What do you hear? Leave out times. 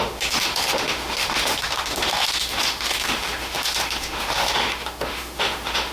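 Crackly crunching of a cornflake-and-dark-chocolate bar being chewed, mixed with the crinkle of its plastic wrapper being handled.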